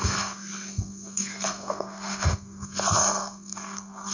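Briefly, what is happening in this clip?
Hands kneading a soft cheese, egg and flour dough in a glass bowl: irregular rubbing and squishing.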